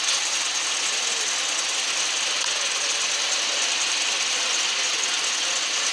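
Class 101 diesel multiple unit running as it moves slowly out of the tunnel, a steady mechanical engine noise, with one sharp click about two and a half seconds in.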